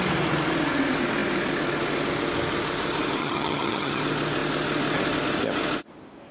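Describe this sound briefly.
Classic 1960s Mercedes-Benz coupé driving toward the listener, its engine and tyre noise growing louder as it approaches.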